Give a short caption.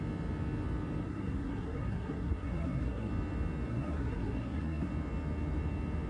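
The Airbus A321's CFM56 turbofan engines at takeoff power, heard inside the cabin over the wing: a steady loud rumble overlaid by a buzz of many steady tones through the takeoff roll and liftoff.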